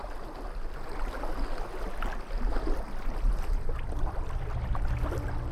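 Small waves lapping and sloshing in open water: a steady, irregular wash with faint splashes.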